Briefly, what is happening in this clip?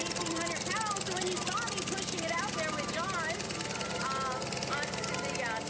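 Radial piston engines of taxiing WWII Navy fighters, among them an FM-2 Wildcat, running at low power as a steady loud drone.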